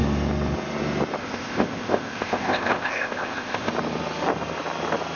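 Kawasaki Mule side-by-side utility vehicle's engine idling with a steady low hum. About half a second in, the hum drops away abruptly and gives way to the sound of the vehicle on the move: wind on the microphone, road noise, and frequent small clicks and knocks.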